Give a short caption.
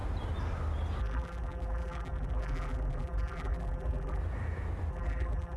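Outdoor ambience: a steady low rumble with faint short bird calls now and then.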